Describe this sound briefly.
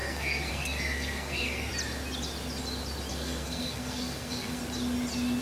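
Songbirds calling and singing faintly, a string of short chirping notes with quick rises and falls in pitch, over a steady low rumble of background noise.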